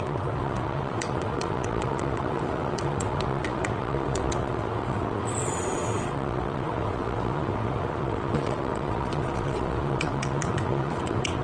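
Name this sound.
plastic toys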